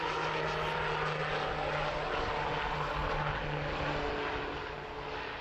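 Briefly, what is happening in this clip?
A small business aircraft passes close by on landing.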